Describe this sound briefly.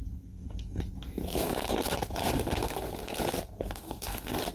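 Soft crunchy chewing of banana chips.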